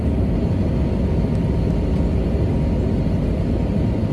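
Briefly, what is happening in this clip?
Jet airliner cabin noise in flight.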